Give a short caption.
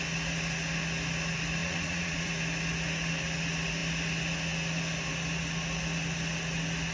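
Airbus A320's jet engines idling at the gate: a steady whine with a low hum under a broad rush of noise, unchanging throughout. The engines are being kept running because the APU is inoperative and ground power is not yet connected.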